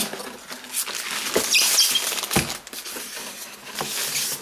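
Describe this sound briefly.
Unboxing handling sounds: crinkling plastic wrap and scraping cardboard as a rack-mount patchbay in foam end blocks is lifted out of its box, with a few sharp knocks.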